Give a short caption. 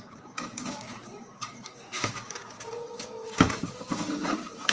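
A few sharp clicks and knocks of handling on a workbench.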